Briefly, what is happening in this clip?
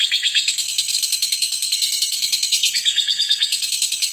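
Lovebird giving its long 'ngekek' chatter.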